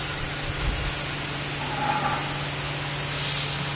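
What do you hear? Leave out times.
Chamber vacuum packing machine's vacuum pump running steadily, a hum over a rushing hiss, as it draws the air out of the closed chamber.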